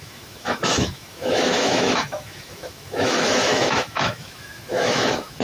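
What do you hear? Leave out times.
Yarn pulled through the edge of a woven plastic sack with a long sewing needle.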